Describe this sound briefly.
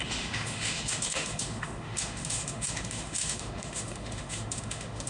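Close-up eating sounds: chewing a crisp fried taco shell, with many small sharp crunches and clicks.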